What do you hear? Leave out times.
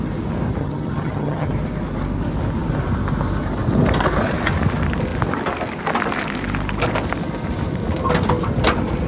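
JCB backhoe loader's diesel engine running steadily under load.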